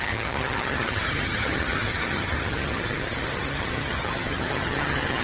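Steady rumble and hiss of a freight train moving away from a grade crossing. Near the end a car drives up and crosses, and the sound grows a little louder.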